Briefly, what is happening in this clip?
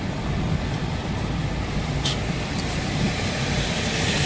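Inside a moving car: a steady low rumble of the engine and tyres running over a stone-paved street, with a few light knocks.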